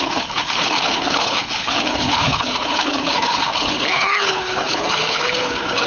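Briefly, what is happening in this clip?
A small child's bicycle rolling over concrete: a steady rattly rumble of the wheels and bike.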